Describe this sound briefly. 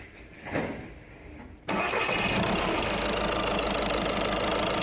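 VW 1.6 TDI (CAYC) four-cylinder common-rail diesel engine running in place.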